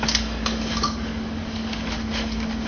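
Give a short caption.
Pliers clicking and scraping against a plastic nail-on outlet box while gripping it to work it out of the wall: a few scattered light clicks.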